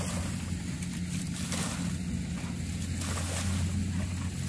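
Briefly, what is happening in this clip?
A motor running steadily at one constant speed, with a deep, unchanging hum.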